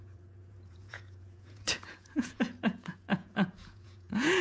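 Goldendoodle puppy making a quick run of short yips and play growls while it struggles against having a bow tied on, ending in a louder, longer growl.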